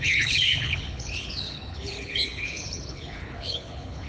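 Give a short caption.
Birds chirping faintly, with short calls scattered through, over a quiet background.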